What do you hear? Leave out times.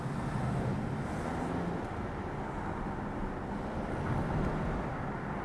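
Car pulling away from a standstill and accelerating, heard from inside the cabin: engine and road noise build steadily louder as it picks up speed. A few light clicks come through along the way.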